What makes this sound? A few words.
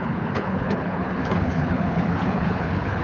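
vehicle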